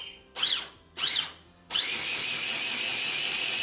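Electric blender chopping red bell pepper: the motor is pulsed in three short bursts, each whining up and falling back in pitch, then runs continuously with a steady high whine from about two seconds in.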